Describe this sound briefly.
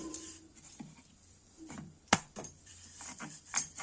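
Wooden rolling pin rolling and knocking on a wooden board while a stuffed paratha is rolled out.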